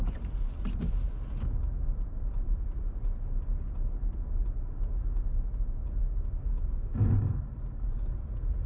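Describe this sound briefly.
A car driving along a road: steady low rumble of tyres and engine, with a few short louder noises along the way.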